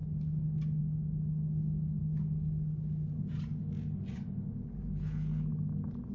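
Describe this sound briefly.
A steady low drone, a deep hum that holds one pitch throughout, as the sound score under a stage dance piece.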